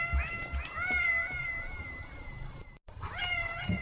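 Siamese kitten meowing over and over: a few short, high calls, then one longer drawn-out meow. The calls cut off suddenly about three seconds in and start again shortly after.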